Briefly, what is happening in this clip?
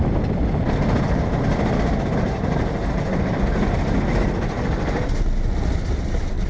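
Mitsubishi L300 van driving over a corrugated dirt road: a loud, continuous rumble with a rapid judder as the tyres and body rattle over the corrugations.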